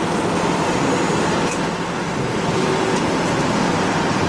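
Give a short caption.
Steady loud din of a busy exhibition hall with a few sharp clicks now and then.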